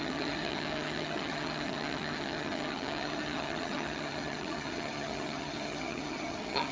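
Indian Railways electric locomotive hauling loaded flat wagons slowly past, a steady hum and rumble of the locomotive and rolling wagons. A brief high squeak sounds near the end.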